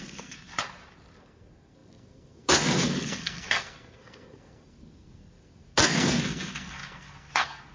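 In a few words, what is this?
rifle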